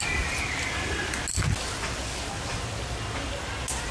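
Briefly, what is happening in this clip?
A few sharp clicks and snaps.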